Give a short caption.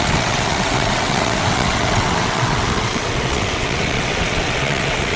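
Steady rushing of a swollen river pouring over rock ledges and rapids at the top of a waterfall, with a low fluttering rumble of wind on the microphone.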